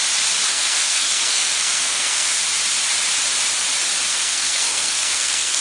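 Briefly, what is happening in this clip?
Steady rushing hiss of a straight-drop waterfall splashing onto the rocks of its pool.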